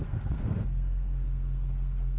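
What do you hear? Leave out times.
International Scout's IH V8 idling hot with a rapid ticking and knocking noise that comes and goes, which the owner suspects is a failed camshaft bearing or rocker assemblies running dry.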